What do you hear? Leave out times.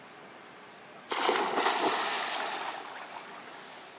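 A person jumping into a swimming pool.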